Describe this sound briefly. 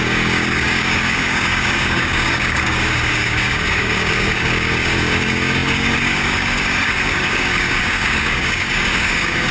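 Motorcycle engine at riding speed, its pitch repeatedly rising as it accelerates through the gears and dropping back, under a steady rush of wind noise.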